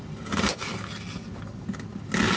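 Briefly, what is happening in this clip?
Small paring knife slicing through a raw onion and hitting the plate beneath: a few crisp cuts with short scrapes, spaced irregularly, over a faint steady low hum.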